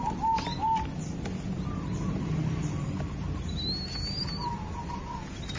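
Zebra dove (perkutut) cooing: a quick run of about four short, clipped notes in the first second, then softer coos further in. A thin high whistle comes briefly about four seconds in.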